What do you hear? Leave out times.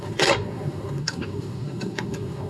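The retaining clips of a Samsung Galaxy Book Ion laptop's bottom panel popping loose as it is pried off: a string of sharp, irregular clicks and snaps.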